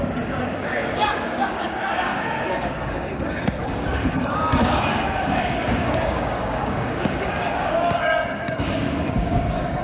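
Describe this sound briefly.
Dodgeballs thudding and bouncing on a hard gym floor several times, under players' shouts and calls in a large, echoing gym.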